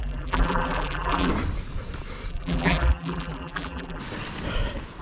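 Propain Spindrift CF mountain bike ridden down a snowy trail: its tyres hiss through the snow and the bike rattles, with a heavy thud about three seconds in, like landing off a small jump.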